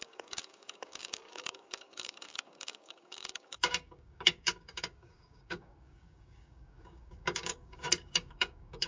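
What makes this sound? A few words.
spanner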